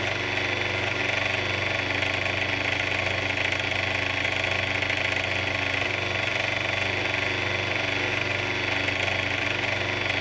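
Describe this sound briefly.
A big mixer running steadily with an even, unchanging engine-like drone.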